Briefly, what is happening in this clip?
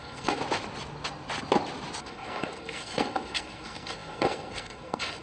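Tennis ball struck back and forth by rackets in a clay-court rally.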